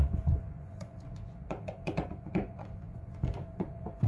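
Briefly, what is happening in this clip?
Hands handling a closed suitcase-style turntable case: a series of light taps and knocks on the case.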